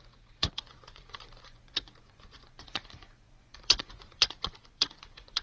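Typing on a computer keyboard: a run of faint, irregular keystrokes with a few louder key presses scattered through.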